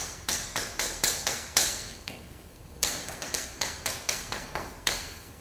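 Chalk striking a chalkboard in short, quick strokes to draw a dashed line, a run of sharp taps for about two seconds, then a second run after a brief pause.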